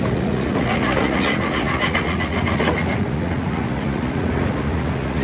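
Steady engine and traffic noise from the street, with a couple of light clicks about one and two and a half seconds in.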